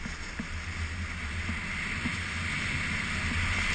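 Wind rushing over a camera microphone during a downhill ski run, with the hiss of skis sliding on packed snow; it grows gradually louder toward the end.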